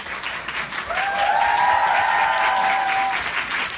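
Audience and cast applauding with dense, steady clapping. A long held cheer rises over it from about a second in and fades after the middle.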